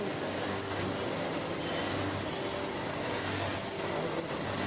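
Wire-wheel rust-removal machine running: a steady low motor hum under a dense, even hiss from its spinning wire wheels.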